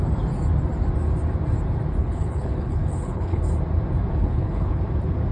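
Steady road and engine noise heard inside a car cruising on a highway, a constant low rumble with no change in pace.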